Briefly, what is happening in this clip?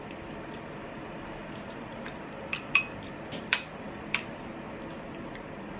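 Porcelain soup spoon clinking against a glass bowl of ginger soup.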